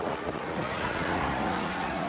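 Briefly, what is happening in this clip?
Historic racing cars' engines passing one after another through a corner, with a string of engine notes dropping off and climbing again as the drivers lift, change gear and accelerate.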